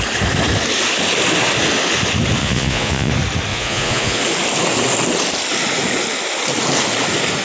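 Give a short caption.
Small sea waves breaking and washing up onto a sandy beach in a steady hiss, with gusts of wind buffeting the microphone.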